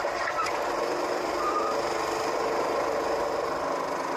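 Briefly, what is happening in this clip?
Go-kart engine heard from onboard. Its pitch falls as the kart slows for a tight corner and rises again as it accelerates away, with a few sharp clicks.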